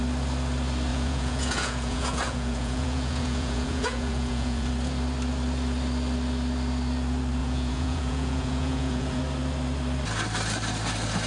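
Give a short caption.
Avant 635 articulated mini loader's engine running steadily under work.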